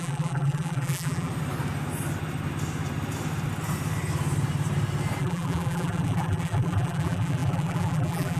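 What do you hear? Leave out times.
Road noise inside a car's cabin at highway speed.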